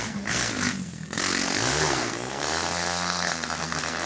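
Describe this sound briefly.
Motorcycle engines revving up and down.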